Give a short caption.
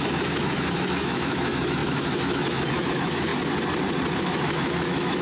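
Komatsu D85E-SS crawler bulldozer working: its diesel engine running steadily with the steel tracks clattering as it pushes broken rock.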